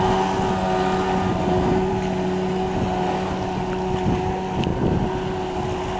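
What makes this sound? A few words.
outboard motor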